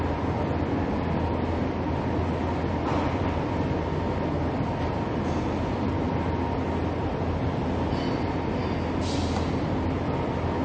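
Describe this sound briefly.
Steady low hum and rumble of room noise with a faint steady whine, no rhythm to it.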